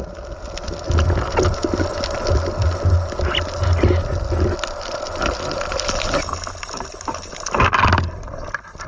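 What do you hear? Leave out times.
Underwater sound on a diver's camera: rumbling water movement and bubbling, with several sharp knocks.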